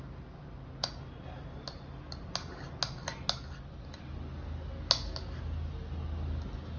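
A metal spoon clinking and scraping against a ceramic bowl while stirring sauce: a scatter of sharp clinks, several close together around three seconds in and the loudest about five seconds in, over a low steady hum.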